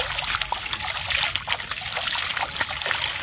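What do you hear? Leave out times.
Hand splashing river water again and again, with spray and drips falling back onto the surface in many small splashes.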